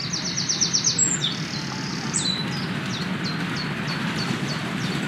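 Songbirds singing faintly: a quick run of high notes near the start, then a string of short falling chirps, over a faint steady low background noise.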